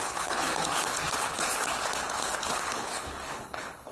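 Audience applauding, a scatter of sharp individual claps within the clatter, dying away near the end.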